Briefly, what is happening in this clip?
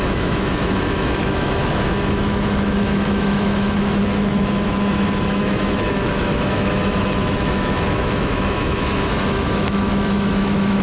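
Snowmobile engine running steadily at trail speed, its drone drifting slightly up and down in pitch, over a constant rushing noise.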